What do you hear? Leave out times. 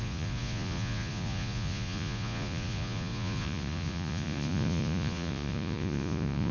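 Small wood fire crackling under a stone slab, with fish sizzling on the hot stone, over a steady low hum.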